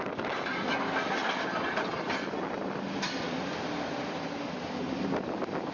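Bonfiglioli Squalo 2000 inclined scrap shear working: a steady machine drone with several sharp metallic clanks and screeches of scrap steel being cut and pushed through.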